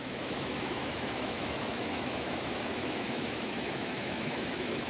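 Shallow rocky stream running and splashing over stones close to the microphone, a steady rushing water noise.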